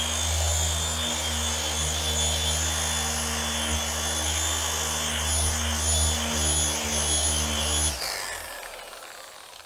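Porter-Cable dual-action polisher with a 3-inch foam pad running steadily, a low hum with a high whine, as it works compound into car paint. It is switched off about eight seconds in and the sound fades away as the pad winds down.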